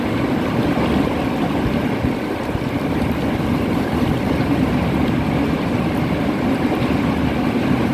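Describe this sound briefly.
Heavy rain pouring steadily in strong wind, a dense even hiss.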